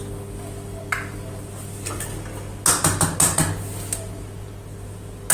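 Light clicks and taps of eggs and bowls being handled at a kitchen counter: one click about a second in, a quick run of about five near the middle, and one more near the end.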